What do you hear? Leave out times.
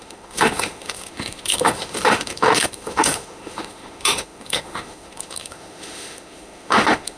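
Two people eating rice and fish curry with their hands: short, irregular chewing and mouth sounds with quiet gaps between them.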